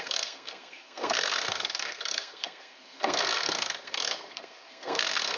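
Kick-starter of a Traxx Moby 50cc four-stroke scooter being kicked over and over, about four strokes roughly two seconds apart, each one cranking the engine with a mechanical ratcheting sound. The engine does not fire or catch, even though the plug is sparking well.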